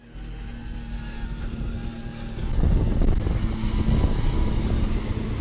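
Motorboat and jet ski engines running at speed with a steady drone, over the rush of water churning in their wakes.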